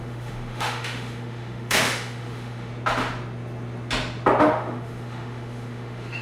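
Kitchen clatter: about five sharp knocks and bangs of cookware and cabinets over a few seconds, the loudest about one and a half seconds in, over a steady low hum. A faint short ring sounds near the end.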